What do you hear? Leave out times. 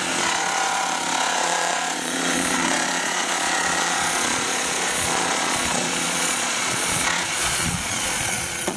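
Corded jigsaw with a small blade cutting an opening through a plastic car bumper cover along a metal template; its motor runs at a steady pitch.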